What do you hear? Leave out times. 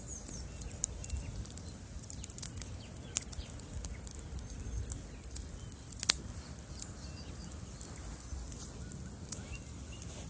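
Large bonfire of stacked wood crackling and popping over a low, steady rumble of flames.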